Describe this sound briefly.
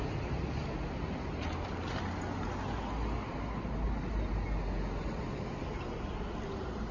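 Road traffic at a city intersection: cars and trucks passing and running steadily.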